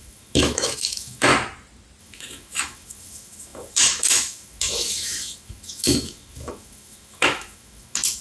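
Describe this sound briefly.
Plastic Lego bricks being handled and set down on a wooden tabletop: scattered, irregular clicks and clacks.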